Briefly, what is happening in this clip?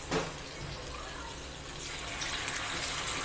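Balls of idli-batter bonda frying in hot oil in a small aluminium pan.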